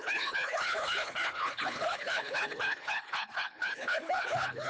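A group of people laughing together, loud and sustained, with several voices overlapping.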